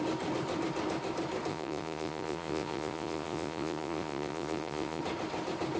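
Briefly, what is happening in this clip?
CNY E960 computerized embroidery machine stitching steadily at speed, a fast even needle rhythm. It is running a test pattern after its bobbin case was replaced, and it runs smoothly with no trouble.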